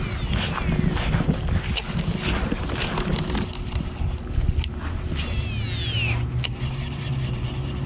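Shimano SLX baitcasting reel's spool whining on two casts, the pitch falling over about a second each time as the spool slows, once just after the start and again about five and a half seconds in. There are a few sharp clicks as the reel is handled, the last one just after the second whine, over a faint steady hum.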